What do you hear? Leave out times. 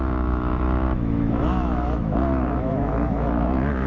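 Motocross dirt bike engine revving hard, its pitch rising and falling again and again as the throttle is worked and the gears change.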